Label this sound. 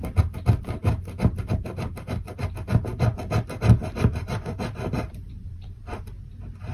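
scraping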